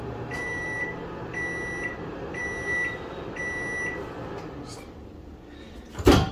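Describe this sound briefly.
GE over-the-range microwave finishing a one-minute run heating a cup of water.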